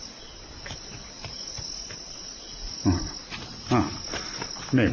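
Crickets chirring steadily at a high pitch. Three brief voice sounds break in about three, four and five seconds in.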